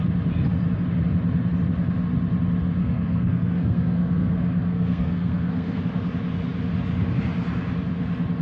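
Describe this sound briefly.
Boat engine running steadily with a constant low hum, with a wash of water and wind noise over it.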